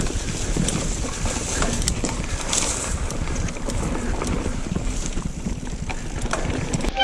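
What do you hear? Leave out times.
Mountain bike ridden over rough, grassy singletrack: loud wind rushing over the microphone with tyre rumble and the bike rattling over bumps.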